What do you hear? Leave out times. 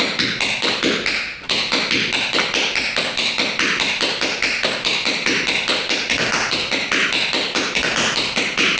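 Metal taps on tap shoes striking the floor in a fast, continuous run of shuffles, hops and steps: tap-dance half-break combinations.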